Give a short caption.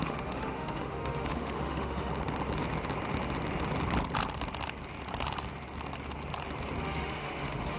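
A vehicle travelling along a street, with a steady low engine hum under road and wind noise on the microphone.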